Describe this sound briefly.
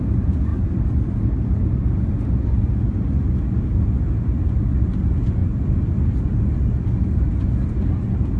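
Steady low rumble inside the cabin of an Airbus A340-300 on final approach, from airflow and its CFM56 turbofan engines running at approach power.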